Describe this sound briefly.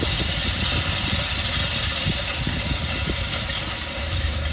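A distant tractor engine drones steadily as it tows a wide cultivator-roller across a tilled field.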